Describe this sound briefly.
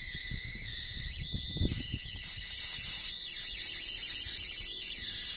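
Steady high-pitched electrical whine and hiss from a battery-and-inverter-driven high-voltage coil circuit running under load, with an irregular low rumble underneath.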